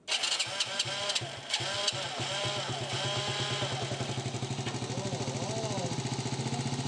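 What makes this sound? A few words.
scooter engine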